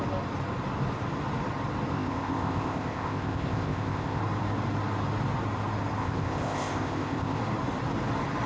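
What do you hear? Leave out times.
Steady car engine and road noise heard inside the cabin of a car moving in slow traffic, with a low hum underneath.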